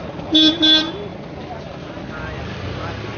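Vehicle horn giving two quick short toots about half a second in, over street noise and faint voices.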